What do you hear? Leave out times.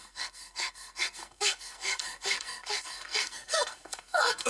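A run of quick, breathy gasps from a voice actor.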